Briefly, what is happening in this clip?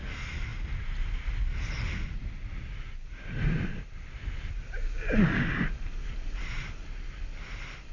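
Choppy sea water sloshing and splashing right against a waterproof action camera held at the surface, with waves rushing past in irregular surges.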